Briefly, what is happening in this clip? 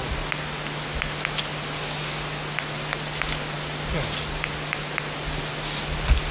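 Eurasian eagle-owl chick snapping its bill: sharp clicks in quick runs of two to four, a defensive threat sound.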